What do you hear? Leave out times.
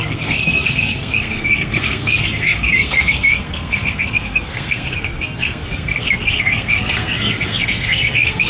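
Many small birds chirping, a dense and continuous twittering of short high calls, over a steady low background rumble.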